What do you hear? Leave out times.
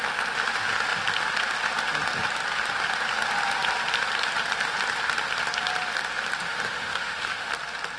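A large audience applauding.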